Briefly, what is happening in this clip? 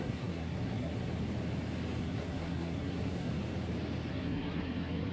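Steady drone of a light aircraft's piston engine and propeller, heard inside the cockpit of a Scottish Aviation Bulldog trainer in level flight.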